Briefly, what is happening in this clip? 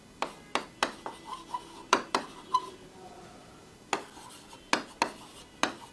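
Marker pen writing on a whiteboard.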